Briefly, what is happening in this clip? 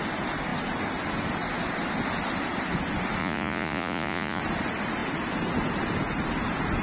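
Fast-flowing floodwater rushing steadily, with wind on the microphone.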